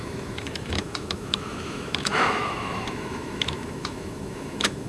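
Sparse, faint clicks of a computer keyboard and mouse, a few scattered keystrokes and button clicks, with a short soft hiss a little over two seconds in.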